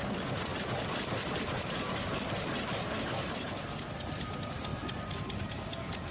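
Several vintage stationary engines running together: a steady mechanical clatter with many quick ticks and exhaust beats.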